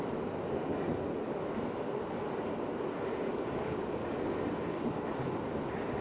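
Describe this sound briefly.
R62 subway car running at speed through a tunnel, heard from inside the car: a steady rumble of wheels on rail with clicks over rail joints.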